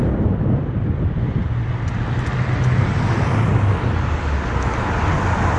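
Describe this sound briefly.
Wind rushing and buffeting over an action camera's microphone as a mountain bike rolls along asphalt, with a steady low rumble of tyre and road noise.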